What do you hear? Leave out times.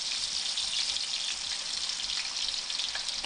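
Hot oil in a wok sizzling and crackling as pieces of meat are dropped in to fry.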